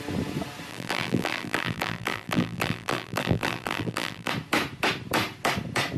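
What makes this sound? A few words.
hammer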